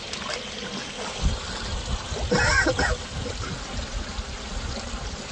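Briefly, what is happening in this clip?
A person wading in the shallow water of a concrete irrigation ditch in rubber boots: splashing and sloshing around the legs.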